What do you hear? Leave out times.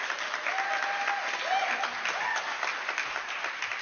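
Audience applauding in a concert hall, many hands clapping at once, with a few voices calling out over the clapping.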